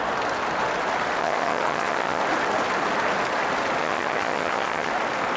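Studio audience applauding steadily after a joke's punchline, easing off slightly near the end.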